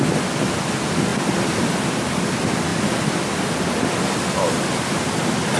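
Steady rushing noise of water churned up in a passenger ferry's wake, with wind on the microphone.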